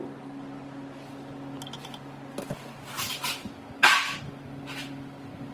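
A few sharp knocks and clatters, the loudest a little past the middle, over a steady low hum.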